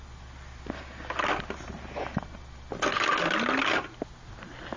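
Large plastic building blocks clattering and clicking as they are handled and pressed together: a short clatter about a second in, a few single clicks, then a longer, louder rattle about two and a half seconds in.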